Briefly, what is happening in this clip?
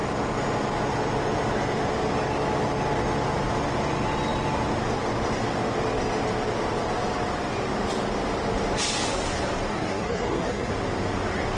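Cabin of a city transit bus under way: a steady engine drone and road noise.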